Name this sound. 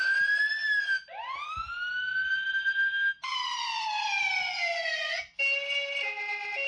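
phone siren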